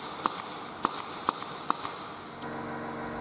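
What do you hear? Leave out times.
Pneumatic nail gun firing nails into plywood: sharp single shots.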